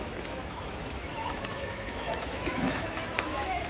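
Footsteps and light taps of a child dribbling a football on a stone-tiled floor, over a low background murmur of voices.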